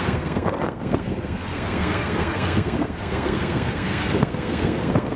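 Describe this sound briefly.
Coal train's hopper cars rolling past: a steady rumble of steel wheels on the rails with scattered short clanks, mixed with wind buffeting the microphone.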